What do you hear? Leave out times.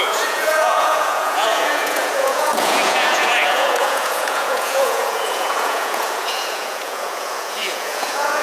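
Voices talking across a large hall.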